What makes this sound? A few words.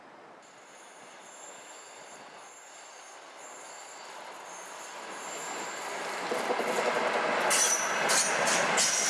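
train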